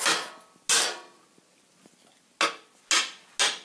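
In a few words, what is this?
handsaw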